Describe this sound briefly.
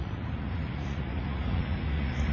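Steady low engine rumble of a running vehicle, building slightly.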